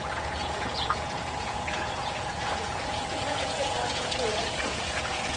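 Steady rush of running water, with a faint steady hum, faint voices in the distance and a few brief high chirps.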